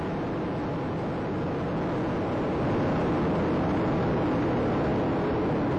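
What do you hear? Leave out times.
Space Shuttle rocket noise during ascent.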